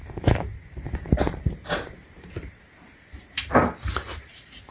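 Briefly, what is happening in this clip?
A metal drawer slide rail knocking and clattering as it is handled and set in place inside a cabinet.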